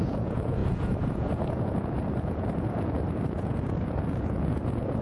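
Rushing wind buffeting the microphone while riding an electric bike along paved trail, a steady loud low rumble.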